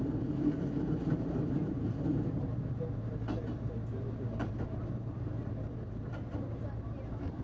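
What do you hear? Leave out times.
Diesel railcar running along the line: a steady engine drone with scattered clicks.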